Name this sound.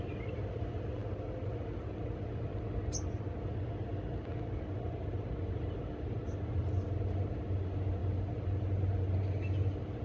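hum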